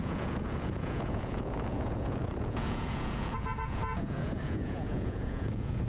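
Strong wind noise on the microphone over a Bajaj Dominar 400 motorcycle running on the road. There are two short blasts of a vehicle horn a little past halfway.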